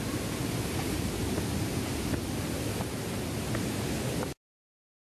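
Steady rushing roar of a nearby waterfall, an even noise spread across all pitches. It cuts off suddenly about four and a half seconds in.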